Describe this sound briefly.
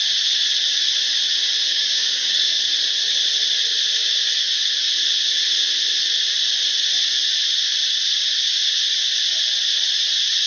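A steady chorus of insects, one high, even buzzing drone that holds at the same pitch and level throughout.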